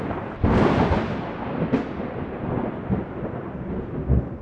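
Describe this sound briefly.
Thunder.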